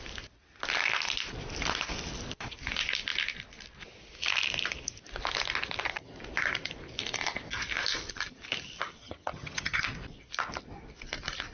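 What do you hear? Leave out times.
Dried plaster clay crust on a balloon being cracked and crushed by hand: irregular crackling and crunching bursts as the brittle shell breaks up and crumbles.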